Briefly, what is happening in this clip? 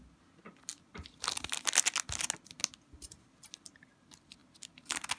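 Wrapper of an Upper Deck Portfolio hockey card pack crinkling as it is handled and torn open, in several short bursts.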